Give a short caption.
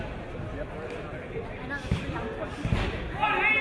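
Spectators calling out in a large, echoing sports hall.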